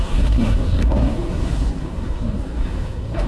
samochodzy przejeżdzają mostem, warsztaty z Jackiem Szczepankiem